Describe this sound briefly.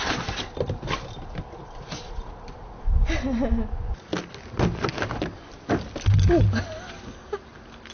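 Small metal items jingling, along with short vocal sounds and several thumps and clicks as things are handled.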